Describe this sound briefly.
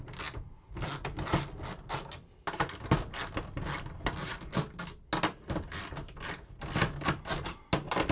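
Ratchet wrench with a 9/16-inch socket clicking in quick runs as it backs the hex nuts off BNC panel connectors.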